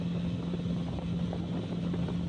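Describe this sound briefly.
Mercury FourStroke outboard motor running steadily at speed while towing, its drone holding one pitch.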